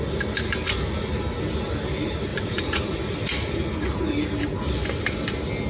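Small metal clicks of brake pads and caliper parts being handled as the pads are refitted into the aircraft's brake caliper. There are a few light clicks about half a second in, one sharper click around three seconds in, and two faint ticks near the end, against near silence.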